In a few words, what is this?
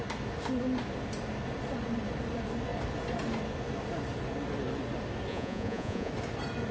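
machine hum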